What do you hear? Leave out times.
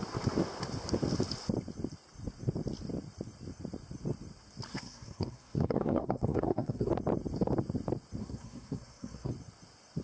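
Wind buffeting the microphone in uneven gusts, over water lapping around a fibreglass mokoro canoe being poled along.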